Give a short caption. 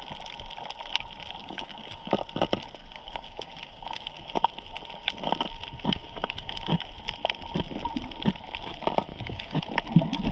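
Underwater sound on a shallow coral reef: scattered faint clicks and crackles over a faint steady hum.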